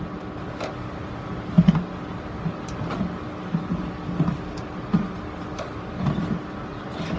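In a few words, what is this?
plastic board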